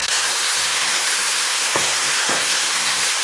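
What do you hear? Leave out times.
Chicken thigh pieces in a marinade sauce sizzling steadily in hot oil in a frying pan, stirred now and then with a silicone spatula, with a few light taps.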